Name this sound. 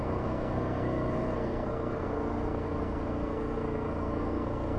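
ATV engine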